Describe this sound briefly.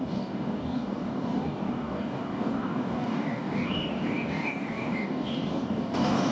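Steady low rumble of distant city traffic.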